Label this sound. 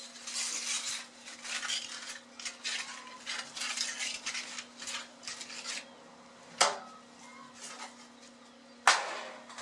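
angle grinder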